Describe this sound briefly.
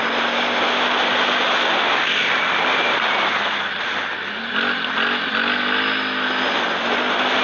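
Sport quad (ATV) engine running while riding.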